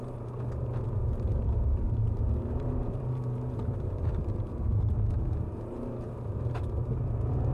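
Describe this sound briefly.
Alfa Romeo Giulia's 2.2 four-cylinder turbodiesel heard from inside the cabin while being driven hard on a wet track. The engine note repeatedly climbs and drops as the car accelerates and lifts between corners, over a steady low rumble.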